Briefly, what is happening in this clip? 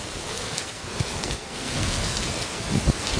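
Heavy wind-driven thunderstorm rain falling, a steady hiss.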